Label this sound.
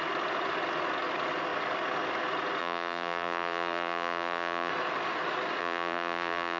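milling machine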